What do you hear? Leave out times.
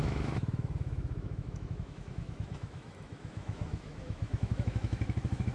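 Motorcycle engine running steadily under way.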